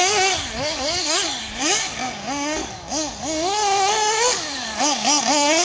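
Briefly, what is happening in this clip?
Small nitro engine of a Hobao Hyper 7 1/8-scale RC buggy, revving up and down over and over as it is thrashed around a dirt track.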